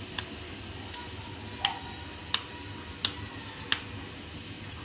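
A soft dough ball pressed and rounded between oiled palms, giving five sharp wet clicks, the last four at an even beat a little faster than one a second.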